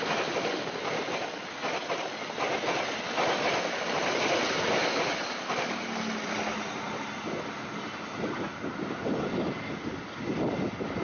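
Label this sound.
passenger train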